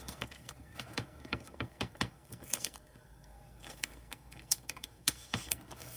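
A trading card being slid into a soft clear plastic card sleeve: faint, irregular light ticks and crinkles of thin plastic and card being handled, with a few sharper clicks in the second half.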